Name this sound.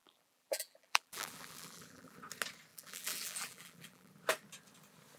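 handling noise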